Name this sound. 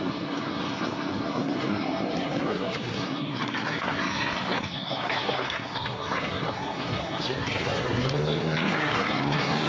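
water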